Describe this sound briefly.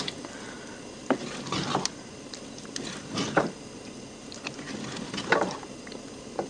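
A spoon stirring beans with melting cheese in a cooking pot.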